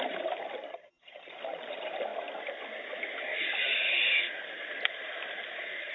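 Scuba diving underwater: a steady hiss and bubbling of regulator breathing, with a louder rush of exhaled bubbles from about three and a half to four and a half seconds in. The sound drops out briefly about a second in, and there is a single sharp click near five seconds.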